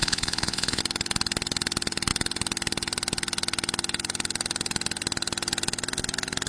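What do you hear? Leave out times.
Small petrol engine of a portable drilling rig running steadily at high throttle while its drill rod bores into the soil.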